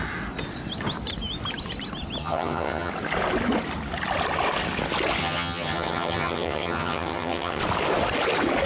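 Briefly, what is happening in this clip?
Angler wading through shallow water and stepping up onto a grassy bank.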